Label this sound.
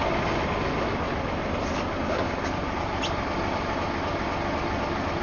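boat engine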